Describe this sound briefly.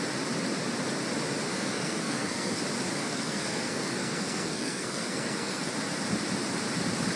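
Hurricane wind and rain making a steady rushing noise.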